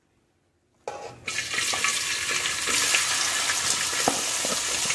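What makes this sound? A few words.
frying onions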